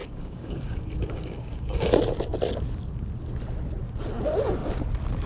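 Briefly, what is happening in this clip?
Intermittent scraping and rustling with scattered clicks, over a steady low rumble.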